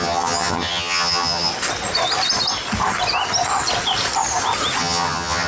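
A dog panting in a quick, even rhythm while on the move, with faint bird chirps and trills above it.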